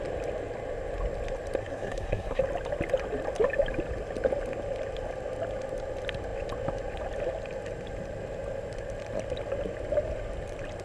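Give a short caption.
Underwater sound picked up by a submerged camera: a steady, muffled rush of water with many scattered faint clicks and crackles.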